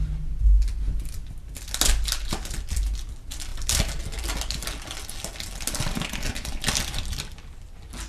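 Waxed-paper wrapper of a 1991 Topps baseball card pack being torn open and crumpled in the hands: a dense crinkling and crackling from about one and a half seconds in, dying away near the end.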